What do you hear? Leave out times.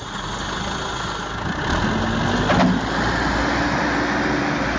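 Caterpillar backhoe loader's turbo diesel engine working hard as its front bucket pushes deep snow, the revs rising and falling with the load.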